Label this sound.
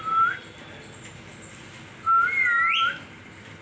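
parakeet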